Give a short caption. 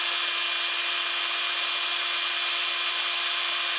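Makita DJN161 18-volt cordless nibbler running free with nothing in its jaws: a steady, even motor whine with a constant pitch.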